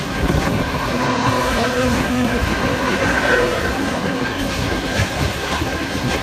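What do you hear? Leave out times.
Freight train of tank wagons rolling past, a steady rumble with wheel clatter over the rail joints.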